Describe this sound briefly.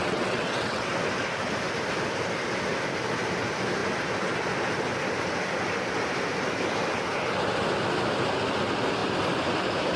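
Jaw-crusher stone-crushing plant running: a loud, steady, dense noise of machinery and rock with a faint low hum underneath.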